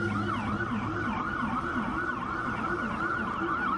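Ambulance siren, loud and steady, switching just after the start from a held tone to the fast up-and-down yelp, about three sweeps a second.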